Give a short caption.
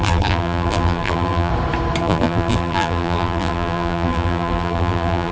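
Light clicks and taps of mounting clips being fitted to a Triton TA1200BS belt sander's housing.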